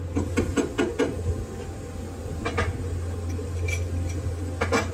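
Metal clinking and knocking: a quick run of about six clinks in the first second and a half, then one near three seconds and another near five. Under them runs a steady low hum.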